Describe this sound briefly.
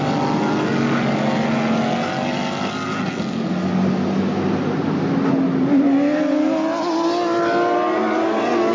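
Loud engines of several Grand-Am sports racing cars overlapping, their notes falling and rising again and again as the cars slow for the corners and accelerate away.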